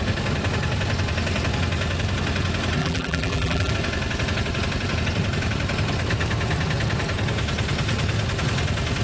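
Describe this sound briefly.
Auto-rickshaw engine running steadily as the vehicle drives along, heard from inside the cabin.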